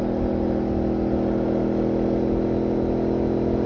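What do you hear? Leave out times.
Benelli Leoncino Trail 800's parallel-twin engine and exhaust under way at road speed.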